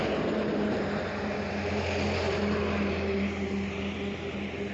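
A heavy goods truck passing close by: its diesel engine drones steadily under loud tyre and wind rush. The noise swells twice and eases off toward the end.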